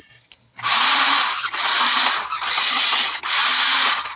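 Toy 4x4 RC rock crawler's electric drive motor and plastic gearboxes whirring in about five short bursts of throttle, with the car held off the ground so the wheels spin freely.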